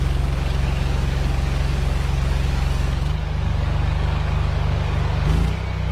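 Honda GX690 V-twin engine running steadily, driving a belt-driven pressure washer pump, with the hiss of the high-pressure water jet. The hiss stops about halfway through as the spray stops, and the engine note shifts briefly near the end.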